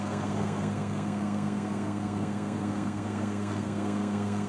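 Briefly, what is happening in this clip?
Bombardier Dash 8 Q400's Pratt & Whitney PW150A turboprops and six-bladed propellers at takeoff power, heard from inside the cabin right beside the propeller. The drone is loud and steady with a deep hum, through the takeoff roll and liftoff.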